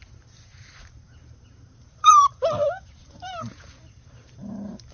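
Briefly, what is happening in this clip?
Puppies play-fighting.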